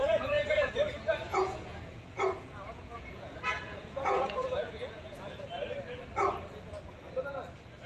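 A man scolding someone at shouting volume, in short loud outbursts a second or two apart, over the steady chatter of a crowd.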